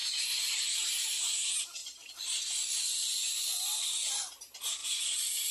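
Little egret chicks giving harsh, hissing begging calls in long bouts, broken by short pauses about two seconds and nearly five seconds in.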